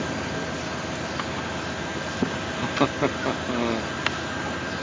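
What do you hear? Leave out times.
Steady hum with two held tones from the standing Amtrak California Zephyr, idling at the station platform.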